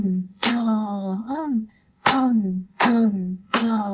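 A woman clapping a quarter-note and half-note rhythm and chanting "tan" on each clap, with the claps about three quarters of a second apart. On each half note the syllable is drawn out as "ta-an" and fills the gap before the next clap.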